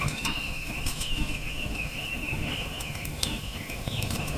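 Water pouring in a steady stream from a plastic bottle into a small metal cup, with a wavering ringing tone from the filling cup.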